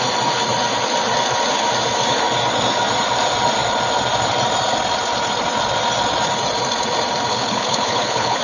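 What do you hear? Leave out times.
Metal lathe running, its tool cutting a spinning steel clutch-housing disc with a steady whine.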